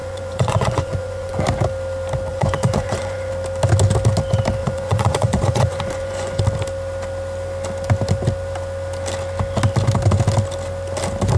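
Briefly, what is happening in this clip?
Typing on a computer keyboard: clusters of quick keystroke clicks with short pauses between them, over a steady faint hum.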